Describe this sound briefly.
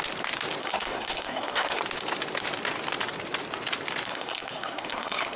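Wood fire crackling in a wood stove: irregular sharp pops and snaps over a soft steady hiss.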